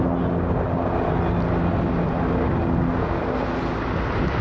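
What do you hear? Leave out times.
Steady engine drone of a Canadair CL-415 water-bombing plane's twin turboprops.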